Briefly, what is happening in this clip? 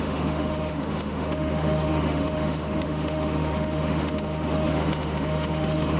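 Soundproofed Denyo DCD-270SS engine welder-generator running steadily while a stick-welding arc crackles and sizzles against steel plate.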